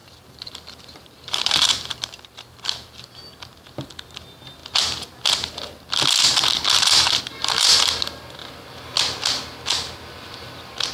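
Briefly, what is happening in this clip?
Rubik's cube being turned fast by hand: bursts of quick plastic clicks and clacks as the layers snap round, with short pauses between the bursts.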